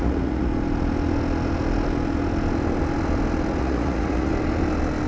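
2008 Yamaha TW200's single-cylinder engine running steadily at cruising speed, with an even hum and no change in pitch.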